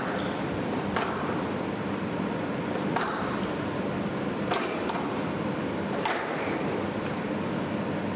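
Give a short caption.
Squash rally.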